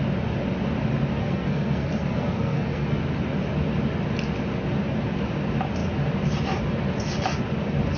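A knife cutting lettuce on a cutting board, a handful of light separate clicks, over a steady low hum like a fan or air conditioner.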